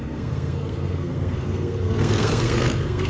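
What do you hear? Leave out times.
Indian motorcycle's V-twin engine running through a loud aftermarket-style exhaust with a deep, steady note.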